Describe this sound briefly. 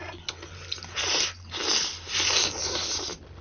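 Eating sounds: black bean noodles being slurped and chewed, with a metal fork and spoon clinking and scraping in a metal bowl. The slurps come as loud noisy bursts.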